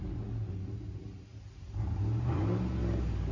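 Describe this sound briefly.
2012 Chevy Silverado's 5.3-liter V8 revving through a 3-inch Carven R-Series stainless performance muffler, heard at the tailpipe with the exhaust cutout closed.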